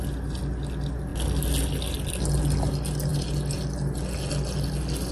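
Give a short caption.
A stream of liquid poured into a glass teapot's metal strainer insert, splashing steadily.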